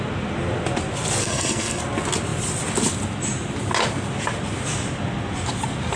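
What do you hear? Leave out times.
Handling noise from a power tool kit: hard plastic clicks and knocks as the tool body, parts and a socket-and-bit accessory box are moved in and out of the plastic carry case, with light rustling between.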